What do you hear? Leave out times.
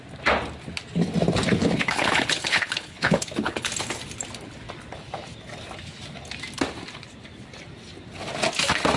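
Irregular sharp knocks, cracking and clinking of concrete or masonry being broken apart, with pieces chinking as they fall, while a cemetery niche tomb is broken open.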